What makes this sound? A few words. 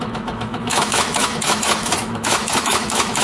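typewriter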